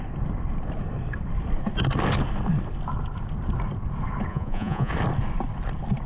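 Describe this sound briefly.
Choppy sea water sloshing and splashing, with wind buffeting the microphone.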